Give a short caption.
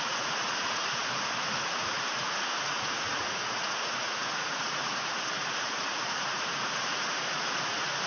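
Heavy tropical rain pouring steadily onto concrete paving and a road, an even, unbroken hiss.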